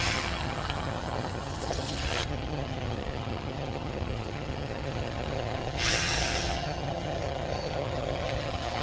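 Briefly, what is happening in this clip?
Optare Solo midibus pulling away from its stand.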